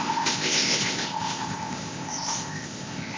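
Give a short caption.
Wild birds calling over and over.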